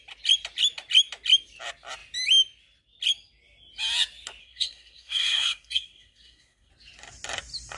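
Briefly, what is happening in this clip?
Javan myna chattering: rapid runs of short whistled notes mixed with harsh, rasping calls.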